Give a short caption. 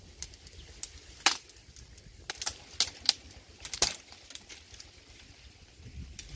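Dry branches and reed stems crackling and snapping as brush is handled and pulled apart by hand: a scatter of sharp, irregular cracks.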